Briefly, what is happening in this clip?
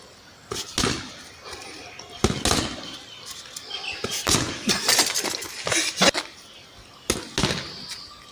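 Boxing gloves striking handheld punching pads.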